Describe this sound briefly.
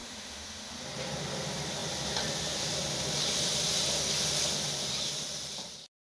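Sliced chilies, onion and spice paste sizzling in hot oil in a metal wok while a metal spatula stirs and scrapes against the pan.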